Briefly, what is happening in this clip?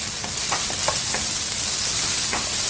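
Sliced sausage franks sizzling in hot oil in a non-stick frying pan, with a steady hiss, while a spatula stirs them and scrapes and taps against the pan now and then.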